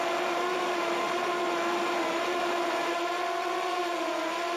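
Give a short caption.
Walkera F210 3D racing quadcopter's brushless motors and propellers whining steadily in flight, heard from a camera mounted on the quad.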